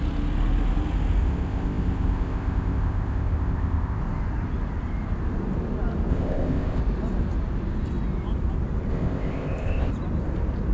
Dieselstr, Neukölln, Berlin - allotment, evening ambience
summer evening ambience at abandoned allotments, some activity in the street, voices, drone of an airplane. the area along the planned route of the A100 motorway is closed and fenced since a while, but it seems that families recently moved in here, and live under difficult conditions, no electricity, water etc.
(Sony PCM D50, DPA4060)
Deutschland, European Union, 8 July 2013, ~22:00